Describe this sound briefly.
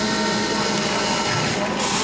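Encore29 coffee machine running during a brew.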